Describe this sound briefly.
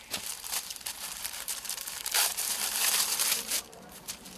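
Crinkling and rustling as suit fabric is unfolded and handled for display.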